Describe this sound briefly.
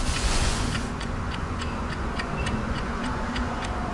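A clock ticking at a steady, even pace, with a low hum underneath.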